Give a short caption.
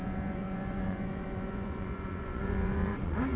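Motorcycle engine and wind noise heard from the rider's helmet.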